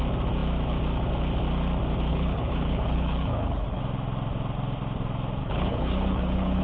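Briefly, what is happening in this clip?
Lifan single-cylinder petrol engine on an Oka walk-behind tractor running.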